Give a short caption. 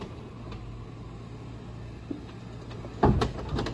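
Jeep Wrangler crawling slowly over trail rocks, its engine running low and steady.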